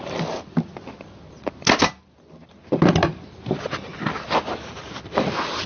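Upholstery staple gun firing staples through vinyl into a plastic motorcycle seat base: two sharp shots close together about one and a half seconds in, then another couple a second later, with quieter rustling of the vinyl being stretched and handled.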